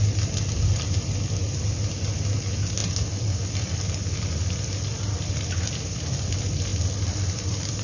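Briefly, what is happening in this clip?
Dosa batter, butter and grated cheese sizzling gently in the cups of a cast appe (paniyaram) pan over a gas flame: a steady soft hiss with faint crackles over a low steady hum.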